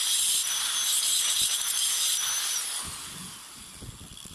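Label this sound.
angle grinder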